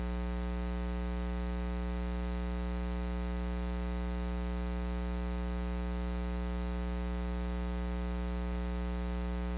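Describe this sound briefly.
Steady electrical mains hum: a low buzz with a ladder of overtones, over a faint hiss.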